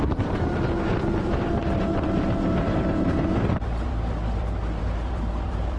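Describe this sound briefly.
Mercury outboard motor running as the boat cruises, with wind buffeting the microphone.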